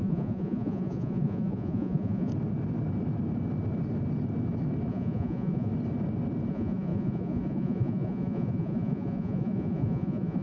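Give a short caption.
Airbus A350-900 cabin noise in flight.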